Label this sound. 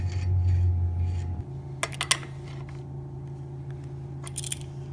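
axle nut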